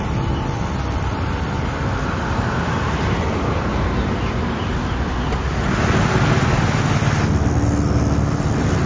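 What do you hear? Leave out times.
Airbus A330 airliner's jet engines on landing approach.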